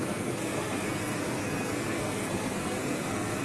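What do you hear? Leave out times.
A large engine running steadily, with a loud, even rushing hiss over a low hum.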